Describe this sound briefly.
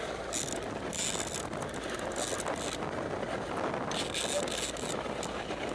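Steady rushing noise of wind and sea on a small open boat, with the boat's outboard motor running underneath and several brief hissing surges.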